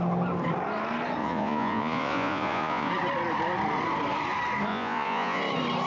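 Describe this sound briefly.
A car doing donuts: its tyres squeal without a break while the engine revs up and down over and over.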